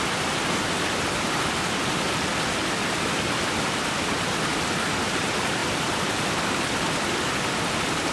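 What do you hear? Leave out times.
Water of a small waterfall cascading over rocks, a steady, unbroken rush.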